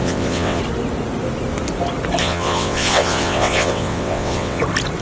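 Shallow water splashing and trickling as a hand reaches in and stirs it, with a cluster of sharper splashes about two and a half seconds in.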